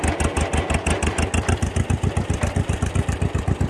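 Two-cylinder engine of a vintage John Deere tractor idling, with a fast, even popping beat of about ten pulses a second.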